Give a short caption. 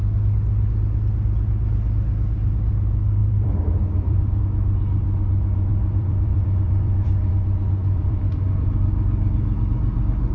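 A fishing boat's inboard engine running steadily at low speed with a deep hum.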